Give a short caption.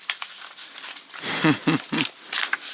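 Sealed trading-card packaging being opened and handled: cardboard and plastic wrap crinkling and tearing.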